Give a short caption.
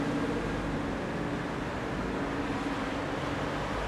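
City street traffic running by steadily.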